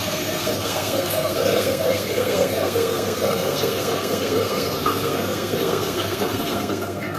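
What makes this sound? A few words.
water tap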